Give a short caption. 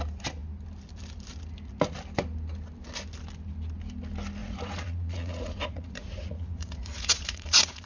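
Clear plastic shrink-wrap crinkling and tearing as a wrapped book is handled and unwrapped.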